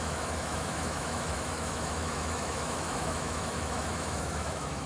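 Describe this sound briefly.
Diesel engines running steadily: the tractor powering a tractor-operated transit mixer, together with a concrete pump, in a dense, even drone with a low hum.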